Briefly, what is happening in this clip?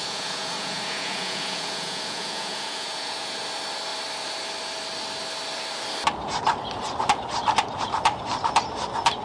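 Pressure washer running steadily with a faint motor whine while its spray rinses the engine bay and hood underside.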